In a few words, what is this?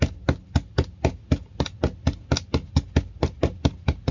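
spatula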